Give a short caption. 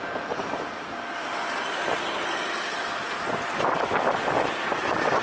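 Road traffic on a city street: cars and a truck driving past, the sound swelling and fading as each vehicle goes by.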